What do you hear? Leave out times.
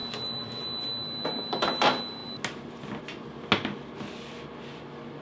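A metal baking tray scrapes and clatters as it slides out of a convection oven's rack.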